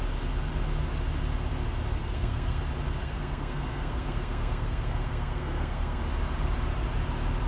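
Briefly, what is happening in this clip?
Steady low rumble of outdoor background noise, unchanging throughout.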